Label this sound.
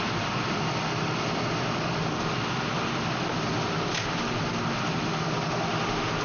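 tractor engine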